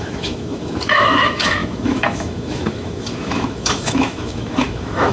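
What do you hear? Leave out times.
Tableware clinking during a meal: spoons and chopsticks tapping and scraping against bowls and cups in scattered light clicks.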